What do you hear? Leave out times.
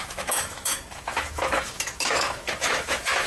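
Irregular metallic clinks, knocks and scrapes of hand tools working at a stuck part on a Beckett oil burner, trying to loosen it.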